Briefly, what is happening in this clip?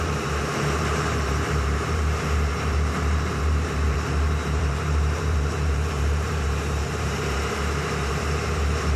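A boat's engine running steadily underway, a deep, loud, fast regular throb, with a hiss of water rushing along the hull.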